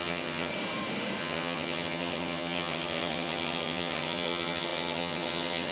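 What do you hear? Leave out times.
Air Force One's jet engines running on the ramp: a steady loud rushing noise with several high whining tones.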